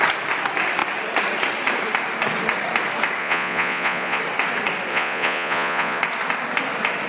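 Spectators applauding, with sharp claps landing about twice a second over a steady patter of hands, and voices mixed in.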